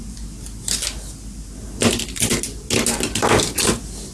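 Fineliner pens clicking and clattering against each other and the wooden tabletop as they are laid out. A couple of light clicks come about a second in, then a quick run of knocks in the second half.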